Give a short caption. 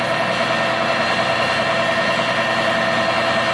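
John Deere 9470R articulated tractor's six-cylinder diesel engine running steadily at close range, with a constant high whine over the engine note.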